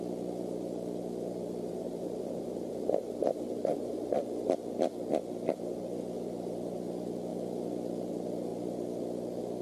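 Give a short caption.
Steady electrical hum made of several even tones, over a light hiss, from a night-vision nest camera's audio.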